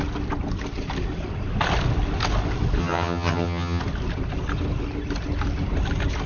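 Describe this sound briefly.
Small boat's engine running steadily, with wind buffeting the microphone and a few short sharp knocks.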